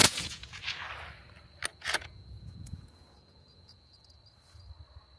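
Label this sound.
rifle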